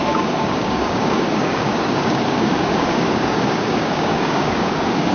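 A shallow, fast river rushing over rocks just below a log crossing, a steady rushing of water.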